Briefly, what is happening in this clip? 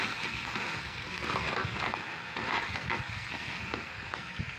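Crabs frying in a metal wok: a steady sizzle, with irregular knocks and clatters of shells against the pan as they are stirred.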